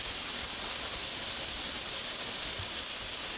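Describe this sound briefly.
Okra and spicy peppers sizzling in hot grapeseed oil in a stainless steel skillet.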